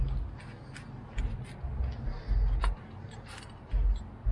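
Light metallic clicks and taps as new spring-steel anti-rattle clips are pressed into a Mercedes Sprinter's brake pad holder (caliper bracket) by hand, with several dull low thumps in between.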